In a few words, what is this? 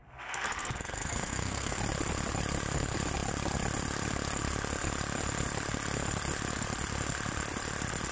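hammer drill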